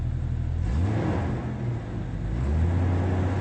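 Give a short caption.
Jeep Cherokee XJ engine running just after a cold start, revved up and down several times.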